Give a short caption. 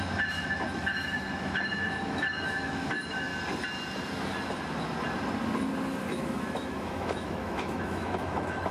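VIA Rail passenger train led by a P42DC diesel locomotive pulling into the station, its cars rolling past close by.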